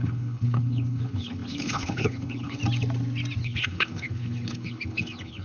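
A brooder full of six-week-old chicks peeping and chirping: many short, high calls overlapping, several sliding down in pitch, over a low steady hum.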